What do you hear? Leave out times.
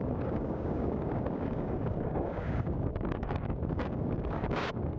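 Wind rushing over the camera's microphone during a tandem parachute descent under an open canopy. It is loud and steady, with a rapid flutter and a few sharper gusts.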